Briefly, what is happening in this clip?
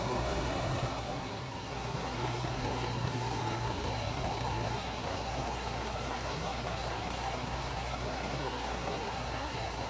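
MAN TGS truck's diesel engine idling steadily with its air-conditioning compressor engaged.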